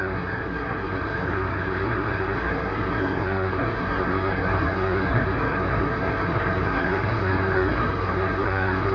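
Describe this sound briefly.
Motor and propellers of a small remote-controlled aircraft running at a steady whine, heard from its onboard camera.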